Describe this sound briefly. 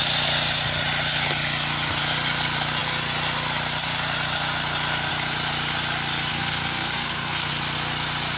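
Small engine of an MH610 power weeder running steadily under load as its rotary tines churn through soil.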